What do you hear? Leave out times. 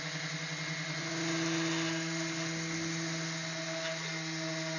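Electric orbital sander running steadily, its pad grinding over a fiberglass skateboard deck: a constant motor hum under a gritty sanding hiss that swells a little now and then as the sander is pressed and moved.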